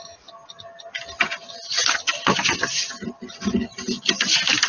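Irregular rustling and clicking handling noises close to the microphone, starting about a second in, over a faint steady hum.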